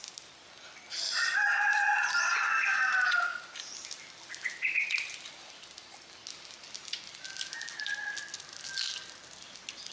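A rooster crows once, loud, about a second in, the call lasting about two seconds and dropping at the end; two fainter, shorter calls follow later, with scattered light clicks.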